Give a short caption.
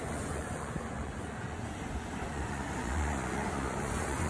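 Road traffic on a city street: vehicle engines and tyres running past with a low rumble.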